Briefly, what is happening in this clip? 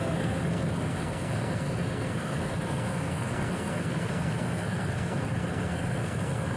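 Yanmar rice combine harvester running while cutting rice, its engine and harvesting machinery making a loud, steady, unbroken drone.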